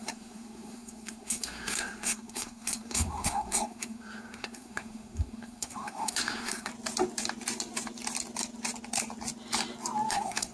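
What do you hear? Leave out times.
Precision screwdriver turning tiny Phillips screws in the casing of a NiZHi TT-028 pocket FM radio: quiet, irregular clicks and ticks in runs with short pauses between, over a faint steady hum.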